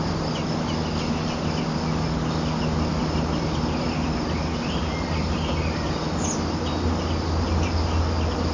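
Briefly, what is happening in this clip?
Steady high-pitched insect trill.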